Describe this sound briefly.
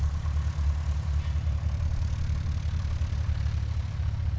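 Single-engine light aircraft's piston engine and propeller running steadily at low taxi power, a deep pulsing drone.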